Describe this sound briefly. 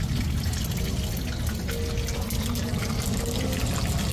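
Hot oil sizzling and crackling as a seafood batter is poured into small round pans and fried.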